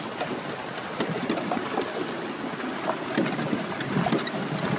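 Utility cart rolling slowly along a dirt and gravel drive: steady crunch of tyres on gravel, with scattered sharp clicks and knocks as the cart and its load rattle over the bumps.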